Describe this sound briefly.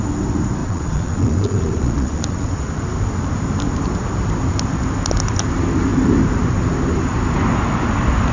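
Outdoor ambience with a steady high-pitched insect trill and a light background hiss. A few short knocks and small plastic clicks come and go as Lego pieces are handled and pressed together.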